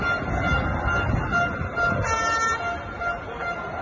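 Street crowd noise with a horn tooting a steady note in short repeated pulses, and a louder, brighter horn blast about two seconds in.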